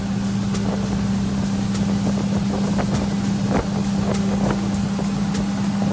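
Outboard motor of a center console boat running steadily under way, a constant hum, with wind buffeting the microphone and a few brief thumps.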